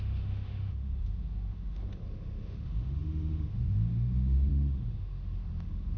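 Car engines running in slow traffic, a steady low rumble, with one engine revving up and dropping back about three to five seconds in.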